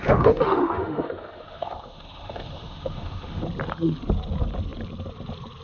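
Muffled underwater sound from a GoPro submerged in its housing: a burst of gurgling in the first second, then a low rumble with scattered knocks and ticks.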